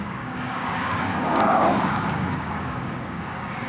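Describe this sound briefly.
Swells of passing road-vehicle noise.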